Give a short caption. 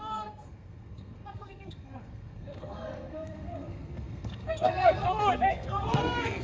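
A basketball bouncing on a hard court during play, a few sharp knocks.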